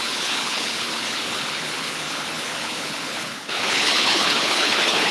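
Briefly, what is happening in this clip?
HO scale model trains running on the layout track: a steady hiss and rumble of small wheels on rails and the locomotive motors. It swells as a train passes close.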